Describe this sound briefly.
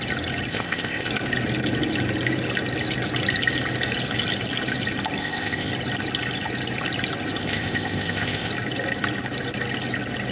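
Aquarium water bubbling and trickling steadily, with many tiny pops from a stream of air bubbles, and a faint low steady hum underneath.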